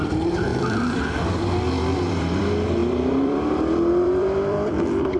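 Two drag cars, a fifth-generation Chevrolet Camaro and a Ford Mustang, launching side by side and accelerating hard down the strip. Their engine notes climb in pitch, fall back about two seconds in and climb again, as at an upshift.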